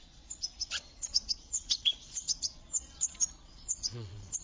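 Fledgling European goldfinch giving rapid, thin, high chirps, several a second: the begging calls of a hungry chick asking to be fed.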